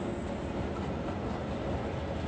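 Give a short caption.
ÖBB Taurus (Siemens class 1116) electric locomotive drawing near and passing.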